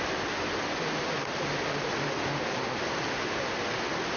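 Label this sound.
rain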